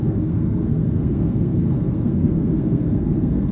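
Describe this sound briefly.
Steady low rumble of a Boeing 737-800 airliner heard from inside the cabin, its CFM56-7B jet engines running. The sound is even, with no rise or fall.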